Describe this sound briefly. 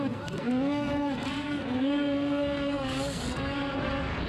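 Ski-Doo snocross race sled's two-stroke engine at racing speed, heard from on board.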